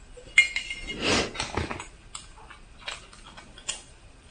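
Small metal clicks and clinks as Phillips screws are worked out of the laser module's aluminium side panel and handled, with a sharp click about half a second in and a brief scrape just after.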